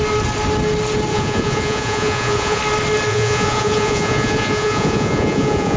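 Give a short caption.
Fire-brigade alarm siren holding one steady tone, calling out the volunteer firefighters, over heavy rain pouring down.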